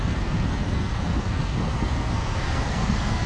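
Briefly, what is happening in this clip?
Wind buffeting the microphone of a moving vehicle, over a steady rumble of road and traffic noise.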